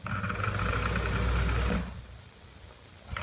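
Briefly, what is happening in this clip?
Small JEE bathroom exhaust fan fitted with Prop-Top blades, its motor humming and the blades whirring steadily.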